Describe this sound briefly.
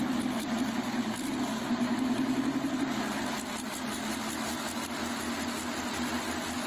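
Soviet V-2-34 V12 tank diesel running on short open exhaust stacks, freshly started.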